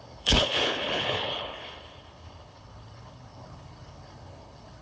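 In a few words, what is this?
rifle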